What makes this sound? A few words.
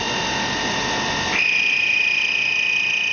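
chamfering machine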